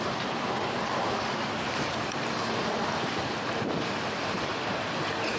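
Wind buffeting the microphone over river water, with the faint steady hum of a boat engine underneath. A sharp click comes near the middle and a brief low thump about three and a half seconds in.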